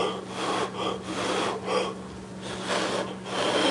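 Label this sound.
blowing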